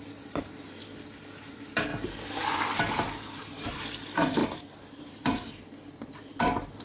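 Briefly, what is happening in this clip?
A metal cooking utensil knocking and scraping in a cooking pot, about a dozen sharp clinks spread unevenly through the stretch, over a steady low hum.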